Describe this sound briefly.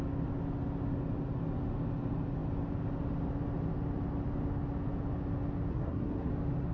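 Scania 144's V8 diesel engine running under load, heard from inside the truck cab.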